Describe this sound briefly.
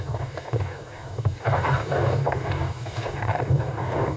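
Sea water rushing and splashing against a kayak's hull as it is paddled downwind through choppy waves.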